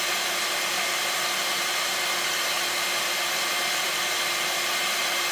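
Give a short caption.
Hair dryer blowing steadily on high, warming the phone to soften the battery adhesive.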